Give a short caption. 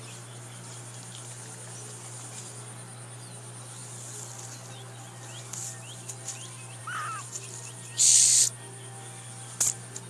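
A young mongoose gives three short, squeaky curling calls.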